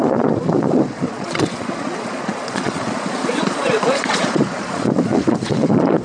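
Wind buffeting the microphone, with indistinct talk coming and going.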